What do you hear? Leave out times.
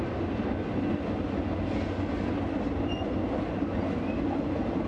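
Flatcars of a slow-moving circus train rolling past. The wheels give a steady rumble on the rails.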